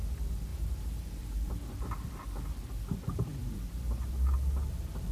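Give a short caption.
Low, steady rumble of a vehicle driving, heard from inside the cabin, with a few light knocks and rattles.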